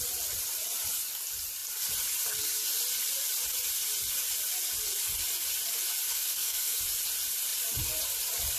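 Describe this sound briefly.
Marinated chicken pieces sizzling on a hot ridged electric grill pan as they are laid down one by one with tongs: a steady hiss with scattered soft knocks of the tongs and meat against the pan.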